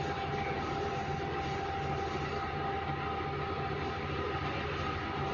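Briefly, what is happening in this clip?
KiHa 11 diesel railcar under way, its Cummins engine running steadily under wheel and rail noise.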